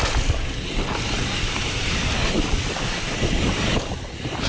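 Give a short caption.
Wind buffeting the microphone of a camera on a mountain biker riding fast down a dirt singletrack, over the rumble of knobby tyres on dirt, with frequent knocks and rattles as the bike and camera jolt over bumps.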